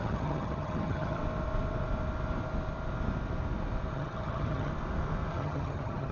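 Suzuki RGV250's two-stroke V-twin running at a steady road speed during a test ride, its note fairly even throughout, with heavy wind rumble on the microphone underneath.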